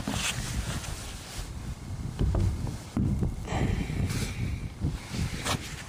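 Low rumble of wind and handling on the microphone, with a few light knocks as the air compressor's removed cast-iron cylinder head is turned over in the hands.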